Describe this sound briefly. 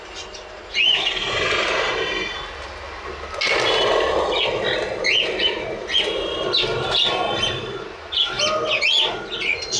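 A small flock of budgerigars chattering, with many short, sharp chirps and squeaky calls coming irregularly.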